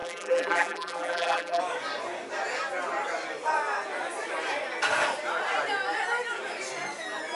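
Indistinct background chatter: several people talking at once, no words clear.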